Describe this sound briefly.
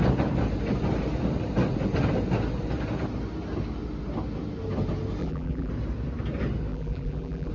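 Heavy machinery running steadily.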